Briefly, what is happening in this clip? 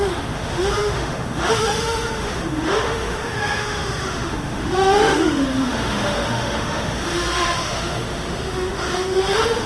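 EMAX Nighthawk Pro 280 quadcopter on DAL 6040 propellers flying overhead, its brushless 2204 motors and props giving a buzzing whine that rises and falls over and over with the throttle.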